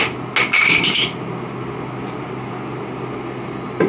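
Carved wooden pieces knocking on a hard tabletop as they are handled: a quick run of sharp clacks in the first second, then one duller knock about four seconds in.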